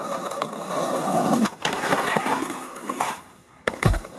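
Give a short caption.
Skateboard rolling on pavement.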